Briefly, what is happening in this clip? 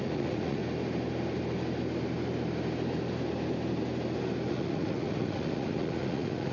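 Light aircraft's propeller engine droning steadily in cruise flight, heard from inside the aircraft, a constant low hum with a rushing hiss over it.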